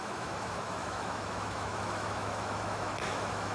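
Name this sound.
golf club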